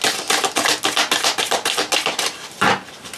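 A deck of cards shuffled by hand: a quick run of card clicks and slaps, ending with a sharper snap about three seconds in.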